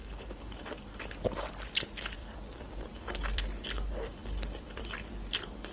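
Close-up mouth sounds of eating instant noodles from a fork: slurping them in and chewing, with a few short, sharp wet smacks.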